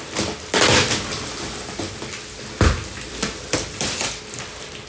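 Clear plastic packaging film rustling and crinkling in short bursts as it is pulled off a large boxed appliance, with a single low thump about three seconds in.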